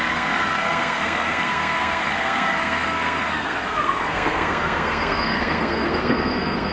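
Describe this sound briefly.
Diesel multiple unit running past on the tracks: a steady engine and transmission whine over a low rumble.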